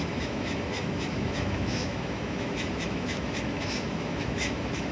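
Pen writing on paper: faint scratching of the nib in short strokes, several a second.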